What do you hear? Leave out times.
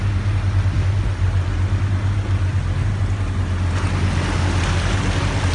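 Boat engine running steadily with a low drone, over the rushing of water along the hull and wake.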